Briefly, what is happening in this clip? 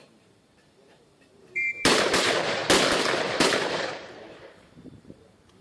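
A volley of rifle shots from several shooters on a firing line.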